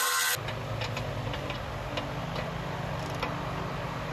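A cordless ratchet runs in one short burst of about half a second and stops suddenly, turning the engine over to line up the next torque converter bolt hole. After it come a few light, scattered metal clicks over a steady low hum.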